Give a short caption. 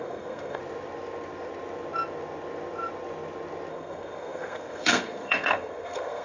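Smithing hammer striking glowing 80CrV2 steel on an anvil, each blow ringing.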